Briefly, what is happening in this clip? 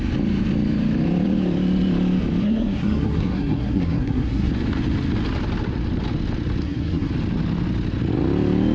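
KTM 790 Adventure R's parallel-twin engine, fitted with an Arrow slip-on exhaust and de-cat mid pipe, running under riding load on a dirt trail, its note rising and falling as the throttle opens and closes.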